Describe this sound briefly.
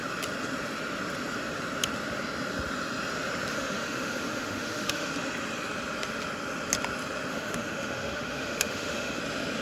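A plastic spatula stirring chunks of eggplant and meat in a steel cooking pot, with about ten sharp clicks at irregular moments as it knocks against the pot. A steady rushing roar runs underneath.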